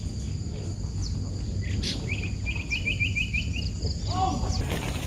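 Insects in roadside tropical forest calling steadily in two high, unbroken tones, with a quick run of about eight high chirps a little over two seconds in and a short lower call about four seconds in.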